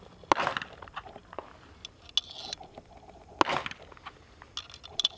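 .22 LR cartridges being dropped one at a time into the loading port of a Henry H001 lever-action rifle's tube magazine. They make sharp metallic clinks, two louder ones and several lighter ticks.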